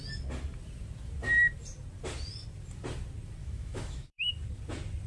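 Female white-rumped shama giving a few short, widely spaced whistled notes, the loudest a brief clear whistle about a second in, over a steady low background rumble.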